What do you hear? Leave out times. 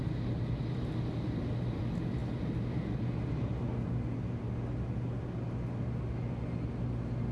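Interior running noise of a 700 series Tokaido Shinkansen train at speed, a steady rumble with a constant low hum underneath.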